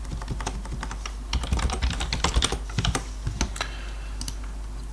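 Computer keyboard typing: a quick run of keystrokes in the middle, then a few scattered clicks, over a steady low hum.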